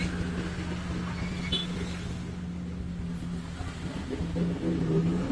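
Daihatsu Ayla 1.2 engine idling steadily through its exhaust, a low, even hum that wavers near the end.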